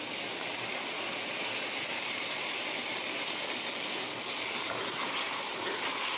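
Water poured from a metal bowl into a hot wok of stir-fried vegetables and tofu, hitting the pan with a steady hissing sizzle that grows a little louder.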